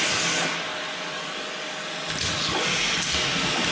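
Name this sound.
vacuum cleaner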